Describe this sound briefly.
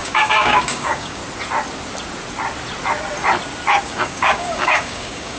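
American flamingos honking, goose-like.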